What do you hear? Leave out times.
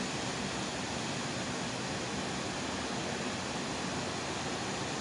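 A wide waterfall and the river below it rushing: a steady, unbroken noise of falling water.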